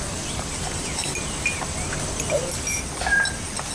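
Steady low background ambience with a few faint, short clinks and small chirps scattered through it.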